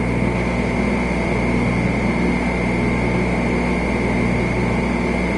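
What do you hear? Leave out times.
Steady mechanical hum of aquarium equipment, with a constant high whine over it and a low throb that pulses slowly and evenly.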